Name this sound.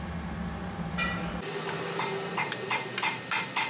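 knocking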